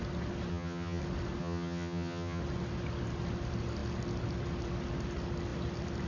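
Thin stream of water from a garden hose trickling steadily onto a concrete pad as a cat drinks from it, with a steady hum underneath.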